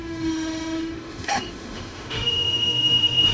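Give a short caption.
Door-closing warning beeper at a train carriage's open sliding door.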